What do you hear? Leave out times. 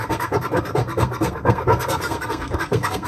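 A coin scratching the scratch-off coating of a paper lottery ticket in quick, even back-and-forth strokes.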